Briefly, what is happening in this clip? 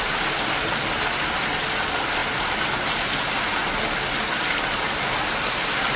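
Steady rain falling, an even hiss with no single drops or other sounds standing out.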